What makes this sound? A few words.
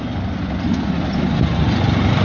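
truck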